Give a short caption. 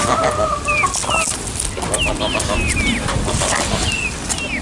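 Chickens clucking, with many short high calls throughout.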